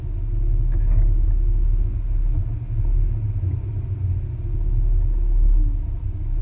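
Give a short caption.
Jeep Wrangler TJ driving slowly over a rough off-road trail, heard on board: a steady low engine rumble.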